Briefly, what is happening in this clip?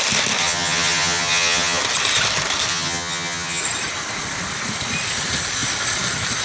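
Model freight train running on the track, its wheels rattling and clicking over the rail joints under the steady hum of the running train.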